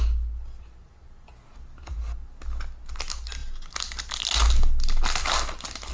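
Foil trading-card pack wrapper being torn open and crinkled, the loudest rip about four seconds in, with scratchy handling noise after it and a short scrape just after the start.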